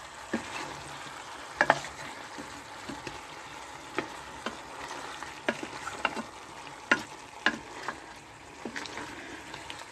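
Pieces of free-range chicken sizzling as they fry in a pan, with a spatula clicking and scraping against the pan now and then as the pieces are stirred.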